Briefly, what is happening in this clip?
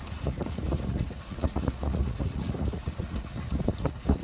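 Wind buffeting the microphone: an uneven, gusty low rumble with irregular thumps.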